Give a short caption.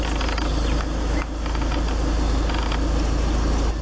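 A steady low rumble with scattered clicks and creaks from a handheld camera being moved and handled.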